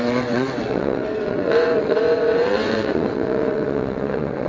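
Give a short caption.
Kawasaki KX250 two-stroke single-cylinder dirt bike engine being ridden, its pitch rising and falling again and again as the throttle is opened and closed.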